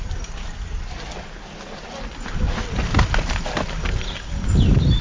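Mountain bike rolling down a rough dirt trail, its frame and parts knocking and rattling over bumps and roots, with a cluster of sharp knocks a few seconds in, over a low rumble.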